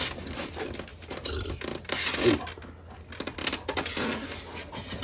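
Lid of a Hova-Bator egg incubator being lifted off and handled: light scraping, rubbing and small knocks of the lid against the base.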